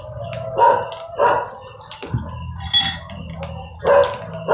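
A dog barking repeatedly in short single barks, about seven of them spaced roughly half a second to a second apart, the sharpest about two and a half seconds in.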